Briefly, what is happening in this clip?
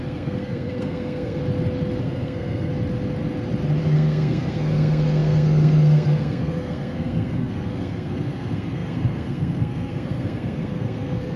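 Steady low outdoor rumble with a constant faint hum.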